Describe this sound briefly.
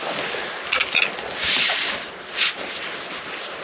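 Poll of an axe striking a felling wedge set in the back cut of a tree, driving it in.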